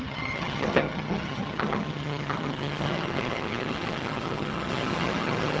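Sawmill power unit running steadily, with a low steady hum that strengthens about three seconds in and then holds.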